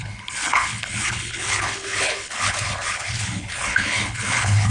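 Whiteboard eraser rubbing back and forth across a whiteboard's surface, a dry scrubbing sound with two brief squeaks, one near the start and one near the end.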